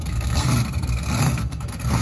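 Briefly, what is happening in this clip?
Ford Falcon hardtop drag car's engine idling with a lumpy, loping beat.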